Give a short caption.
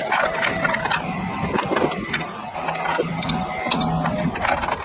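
Irregular metallic clicks and clinks of hand tools and bolts against a band sawmill's metal frame during assembly.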